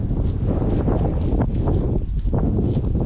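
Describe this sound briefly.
Wind buffeting the camera microphone: a steady low rumble, with a few faint ticks.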